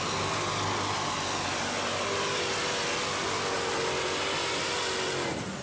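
Super stock pulling tractor's turbocharged engine at full power under load during a pull, with a high turbo whistle over the engine noise. About five and a half seconds in, the engine is throttled back at the end of the run, and the whistle falls in pitch and fades.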